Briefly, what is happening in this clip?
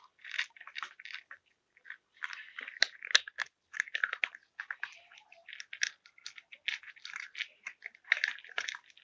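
Cats crunching dry kibble from plastic bowls: irregular, close crunching and chewing in quick bursts with short pauses between mouthfuls.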